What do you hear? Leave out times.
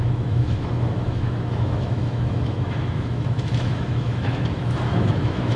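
Steady low hum, with a few faint footsteps and light knocks.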